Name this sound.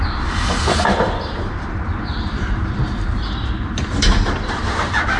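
drywall taper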